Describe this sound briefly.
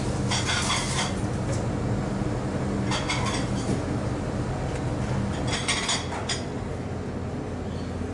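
Kitchen clatter: plates and utensils clinking and knocking in several short bursts over a steady low hum.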